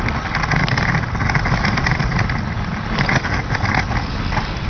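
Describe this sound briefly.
Wind rushing over the microphone of a road bike in motion, with tyre and road noise.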